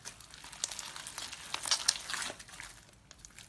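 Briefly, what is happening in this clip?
Hands squeezing and kneading clear slime full of foam beads and water beads: a sticky crackling and popping.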